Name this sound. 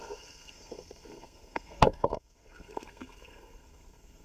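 kayak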